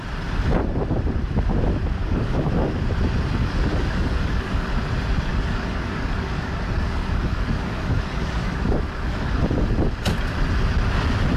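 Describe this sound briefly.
Diesel engine of an asphalt paver running steadily amid passing road traffic, with a few short sharp clicks.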